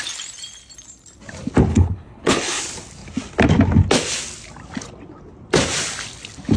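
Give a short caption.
A string of separate drops with abrupt cuts between them: glass bottles and jars crashing and shattering on paving stones and on a board of nails, and a filled balloon bursting. Most are short sudden crashes.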